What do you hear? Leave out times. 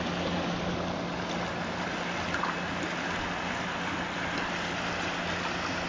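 Steady rush of flowing creek water, with a faint low hum beneath it.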